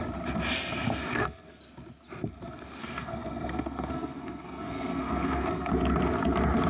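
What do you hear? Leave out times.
Giant Talon hardtail mountain bike riding over a grassy trail: wind buffeting the microphone, low tyre rumble, rattles and clicks from the bike, and grass brushing past.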